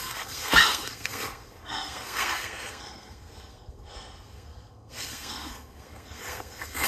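A person breathing hard after running, a few heavy breaths spaced out, the loudest about half a second in.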